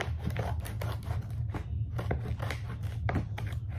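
Scissors cutting across the top of a large plastic bag, a quick irregular run of sharp snips and plastic crinkling as the bag is opened.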